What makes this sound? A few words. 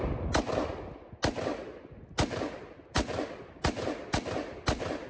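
gunshot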